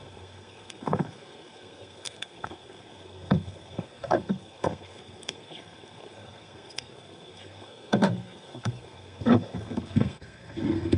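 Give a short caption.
Irregular light clicks and knocks from a VW Solex 28 PICT-1 carburetor's metal body and parts as it is handled and turned over by hand.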